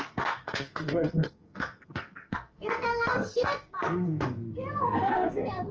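People talking, a child's voice among them, with a run of short, sharp, irregular taps.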